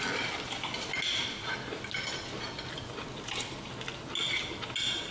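Knives and forks clinking and scraping on plates as pieces of fried chicken are cut, a few light scattered clicks.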